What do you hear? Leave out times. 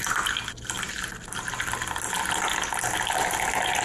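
Tea poured from a glass teapot into a ceramic teacup.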